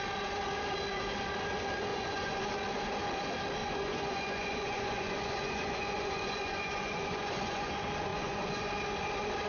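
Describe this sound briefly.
Empty coal hopper cars rolling past on steel rails: a steady clatter of wheels on rail with a continuous squeal from the wheels held throughout.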